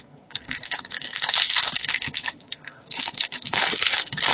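Foil Yu-Gi-Oh! Battle Pack 2 booster pack wrapper crinkling as it is handled and torn open by hand, in two main bouts of crackling.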